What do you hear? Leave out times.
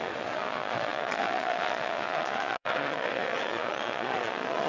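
Football stadium crowd singing and chanting, a dense wall of thousands of voices that holds steady.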